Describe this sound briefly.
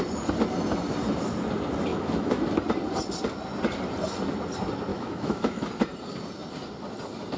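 Steam-hauled passenger coaches rolling past close by, their wheels clicking rhythmically over the rail joints.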